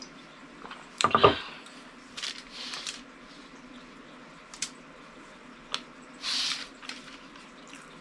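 A ceramic mug set down on a wooden table with a short clunk about a second in, then a few soft rustles and small clicks.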